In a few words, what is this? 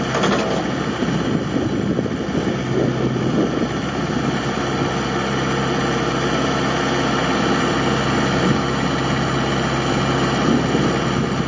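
tractor engine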